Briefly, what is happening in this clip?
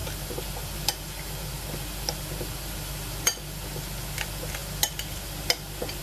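A metal spoon stirring spice powder and water into a paste in a ceramic bowl, with scattered light clinks of spoon against bowl over a steady low hum.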